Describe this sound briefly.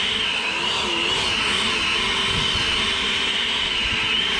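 EGO POWER+ 650 CFM battery-powered handheld leaf blower running at full throttle, a steady high fan whine, with the turbo button pressed in short surges; a lower tone in it dips briefly again and again.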